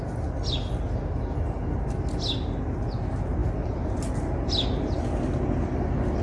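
A bird giving a few short, high chirps, each falling in pitch, about two seconds apart, over a steady low rumble of outdoor background noise.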